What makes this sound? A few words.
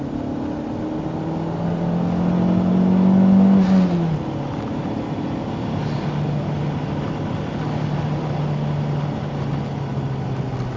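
car engine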